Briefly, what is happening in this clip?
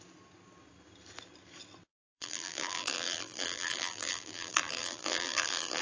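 Fenugreek seeds tipped into a hot pressure pan with a soft, fading hiss. After a brief break, a steel ladle scrapes and clinks against the pan as it stirs the seeds to dry-roast them, with the seeds rattling over the metal.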